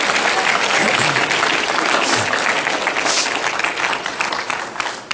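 Congregation applauding after an emphatic line from the pulpit, the clapping thinning out and dying away near the end.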